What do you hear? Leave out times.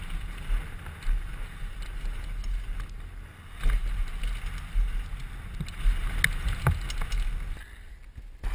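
Mountain bike riding fast down a dirt downhill trail, heard from a helmet camera: wind buffeting the microphone in a low, rising and falling rumble.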